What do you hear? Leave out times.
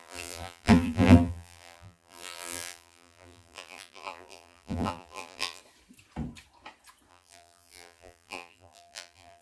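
Spoons clinking and scraping against lacquered wooden bowls during a meal of porridge, in scattered light taps.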